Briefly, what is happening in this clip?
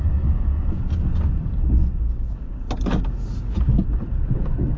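GMC pickup truck plowing snow.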